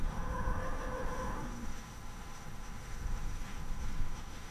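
One long call from a farm animal, lasting nearly two seconds, over a steady low rumble. A row of short, high chirps, about three a second, follows from about two seconds in.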